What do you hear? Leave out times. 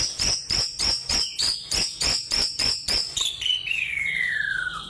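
White-rumped shama singing loudly and continuously: fast repeated high notes and rattling phrases broken by falling whistled glides.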